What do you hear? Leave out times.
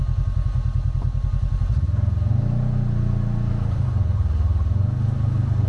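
Polaris RZR side-by-side's engine running steadily as it drives over rough terrain.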